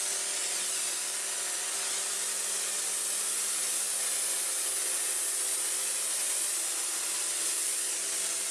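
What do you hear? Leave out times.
Kärcher K2 electric pressure washer running: a steady motor hum under the loud hiss of the high-pressure jet blasting dirt off floor tiles.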